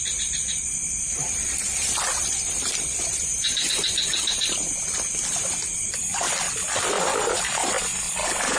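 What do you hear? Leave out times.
Night insect chorus: a steady high buzzing drone.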